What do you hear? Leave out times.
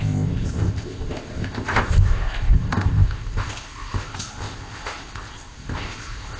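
Walking and handling noises at a home breaker panel: its metal door is opened and a tripped circuit breaker is switched back on, with scattered knocks and clicks and one loudest knock late on. A steady low hum runs underneath.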